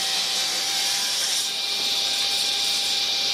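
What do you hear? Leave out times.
Table saw running with its blade tilted to 45°, ripping a chamfer along the edge of a celery top pine board, a steady whine under the hiss of the cut.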